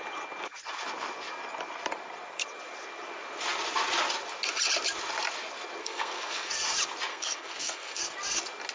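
Hands handling a stepper motor and fitting it onto the wooden Z-axis mount of a home-built CNC router: a few faint clicks, then from about three and a half seconds in, irregular rubbing and scraping of the motor and parts against wood and metal, loudest a little after that.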